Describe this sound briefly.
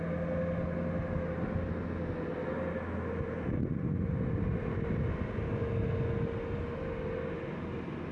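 Construction machinery engines running steadily at a roadside asphalt patch job.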